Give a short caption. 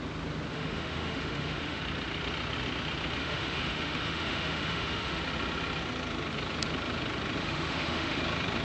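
City street traffic.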